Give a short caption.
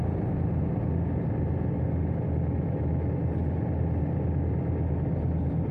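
Mercedes-Benz Citaro city bus under way, heard from inside the cabin: a steady low drone of engine, drivetrain and road noise.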